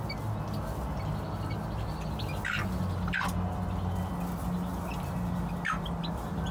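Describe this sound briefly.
Gamefowl hen and her chicks: short, scattered clucks and peeps over a low steady background.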